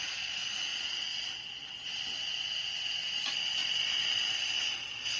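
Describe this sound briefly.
Small electric motor on a homemade RC tractor running with a steady high whine that dips briefly a few times.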